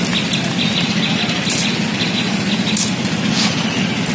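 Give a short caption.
Outdoor pondside ambience of birds: a rapid high chirping trill that comes and goes.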